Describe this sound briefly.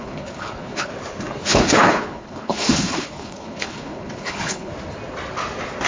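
Handling noise as a metal mounting bracket is taken off a cylindrical router node and a cardboard shipping pad is pulled free: scattered clicks and knocks of metal and cardboard on a wooden table.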